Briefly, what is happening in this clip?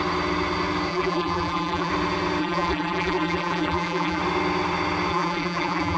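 Weinig moulder running under test: a steady hum from its motors and spindles.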